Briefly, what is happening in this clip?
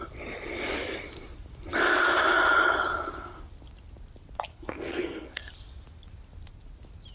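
Close-miked breaths of a woman smoking through a long cigarette holder: three breathy draws and exhales of smoke.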